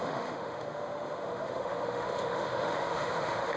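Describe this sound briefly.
Steady outdoor ambience of a large gathered crowd, with a faint steady hum and a few small clicks.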